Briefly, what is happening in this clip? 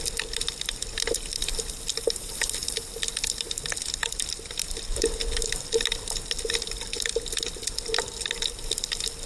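Underwater sound picked up through an action camera's sealed waterproof housing: muffled water movement with a constant crackle of scattered clicks and a faint steady hum.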